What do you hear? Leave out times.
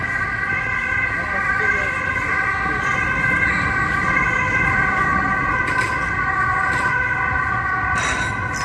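City street ambience with a low traffic rumble.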